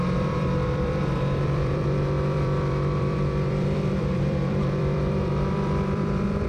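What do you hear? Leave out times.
Sport motorcycle engine running at cruising revs, heard over a heavy rush of wind noise.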